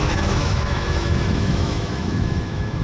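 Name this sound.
lawn mower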